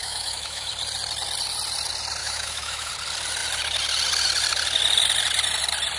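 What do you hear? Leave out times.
Small electric RC drift car running, its motor whine and tyre noise rising and falling with the throttle.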